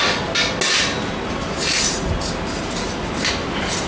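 Metal clanks and knocks of a motorcycle rear paddock stand being set under the swingarm to lift the rear wheel. Several sharp clanks come in the first second, the loudest just under a second in, followed by a few fainter knocks.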